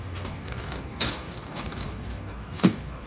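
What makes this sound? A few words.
packaging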